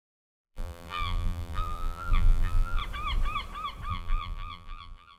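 A large waterbird calling: a couple of drawn-out calls, then a run of short honking notes that come faster and faster, over a low rumble. The sound starts about half a second in and fades away near the end.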